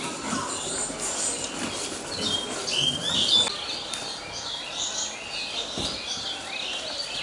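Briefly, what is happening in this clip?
A horse munching dry hay and straw from a trough: a dense, irregular run of crunching and rustling chews.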